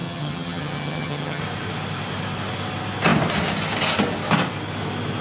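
Metal baking tray sliding into an electric wall oven and the oven door being shut: a few clattering knocks about three to four and a half seconds in, over a steady low hum.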